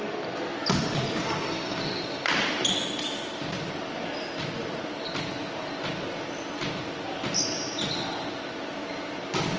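Volleyball thumping against hands and the hardwood gym floor several times, each hit echoing in a large hall, with short sneaker squeaks on the court between them.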